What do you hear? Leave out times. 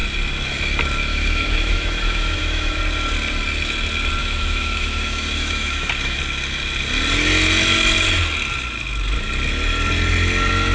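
Snowmobile engine running under way on a snow trail, its pitch rising and falling with the throttle.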